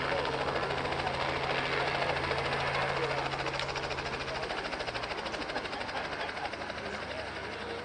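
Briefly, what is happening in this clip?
Small helicopter hovering, a steady engine and rotor drone under people's voices.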